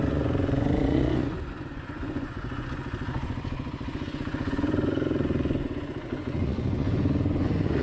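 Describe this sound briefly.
Motorcycle engine revving up and down again and again, its pitch wavering quickly as the throttle is worked over rough ground.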